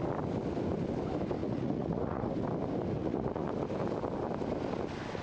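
Wind buffeting the camera microphone in a steady, loud rush, over small waves breaking at the water's edge.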